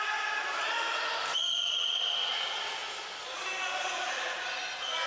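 Many voices chattering in a large, echoing sports hall, with a single whistle blast about one and a half seconds in that lasts about a second, typical of a wrestling referee's whistle.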